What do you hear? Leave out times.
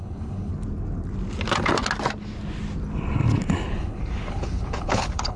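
Thin clear plastic food tray crackling and clicking in three short bursts as gloved hands handle and turn whole white perch in it, over a steady low rumble.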